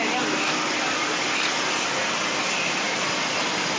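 Steady hum of car traffic in a parking lot, with a brief voice at the very start.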